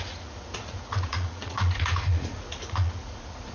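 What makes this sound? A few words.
computer mouse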